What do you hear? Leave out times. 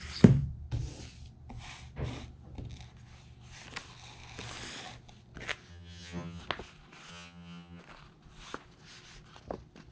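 Sheets of paper rustling and being handled, with scattered light taps and knocks on a wooden table.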